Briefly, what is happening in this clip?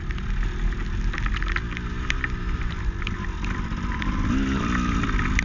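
Two-stroke dirt bike engine revving up and down repeatedly as the bike is ridden over rough trail, with scattered sharp clicks and rattles, heard from a camera mounted on the bike.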